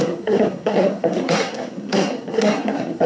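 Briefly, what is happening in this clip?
Mr. Heater Buddy heater's plastic housing being handled and screwed back together: a run of screwdriver clicks and scrapes as the front screws are driven, with knocks as the heater is turned and set down on a wooden table.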